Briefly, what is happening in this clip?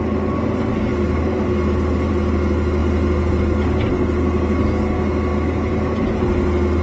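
Cat 305.5 mini excavator's diesel engine running steadily under load while its hydraulic mulcher head shreds brush and grass, with a few sharp ticks of debris striking.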